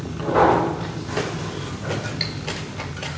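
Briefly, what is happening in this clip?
Chopsticks and a spoon clicking and scraping against a ceramic plate of rice, a few separate sharp clicks, between softer chewing sounds.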